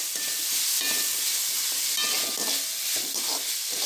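Chopped vegetables and tomato sizzling in oil in a metal kadai while a metal slotted spoon stirs them, scraping and tapping against the pan every second or so. The tomatoes are being sautéed until soft.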